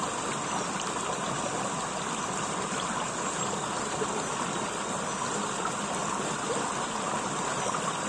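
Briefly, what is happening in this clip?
Small shallow stream running over stones and a low cascade: a steady, even rush of water.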